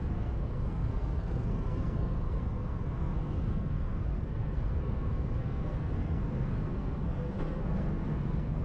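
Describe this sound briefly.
Steady low rumble of a moving road vehicle, with a faint thin whine held through most of it.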